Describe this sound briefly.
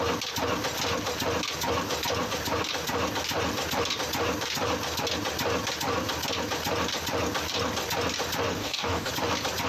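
Old Ruston Hornsby stationary diesel engine with a heavy flywheel, running steadily at a constant speed.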